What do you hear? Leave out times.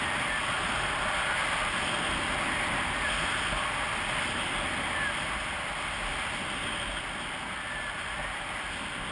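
Skis sliding and scraping over groomed snow on a downhill run, with wind rushing over the microphone.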